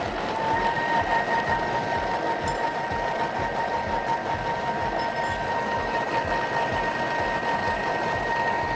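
Thermomix food processor blending, its motor whining at a steady pitch over the churn of a wet paste of sautéed onion, garlic, paprika, chickpeas and a little water being puréed into a majado.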